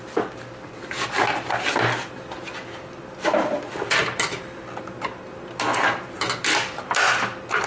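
A cardboard trading-card box being handled and opened: scrapes, taps and rubbing as it is turned over and its lid is lifted off, in several short bursts with pauses between.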